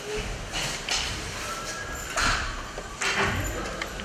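Scattered knocks and bumps of people moving about a press-conference table, the loudest a sharp knock about two and a half seconds in, with another cluster of knocks shortly before the end.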